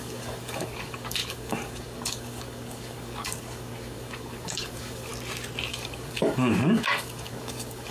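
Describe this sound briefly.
Close-miked chewing of barbecued baby back ribs: wet mouth clicks and smacks as meat is bitten and chewed off the bone.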